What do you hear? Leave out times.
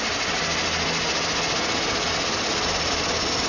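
Cessna Caravan 208B's Pratt & Whitney PT6A turboprop spooling up just after light-off during start, its gas generator turned by an AMETEK 325-amp starter generator, as it accelerates toward idle.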